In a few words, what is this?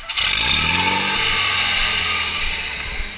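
fire pump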